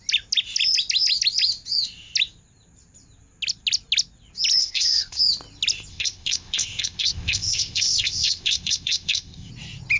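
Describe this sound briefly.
Bar-winged prinia (ciblek) singing in lively form.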